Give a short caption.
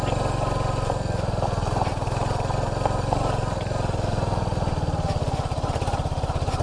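Royal Enfield Hunter 350's single-cylinder engine running at low speed with a steady low thump of evenly spaced firing pulses, as the motorcycle rolls over a rough gravel and dirt track.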